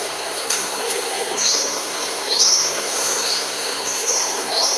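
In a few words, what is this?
forest ambience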